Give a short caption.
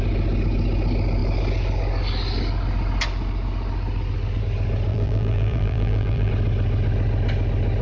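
John Deere 4440 tractor's turbocharged six-cylinder diesel engine idling steadily, heard from inside the cab.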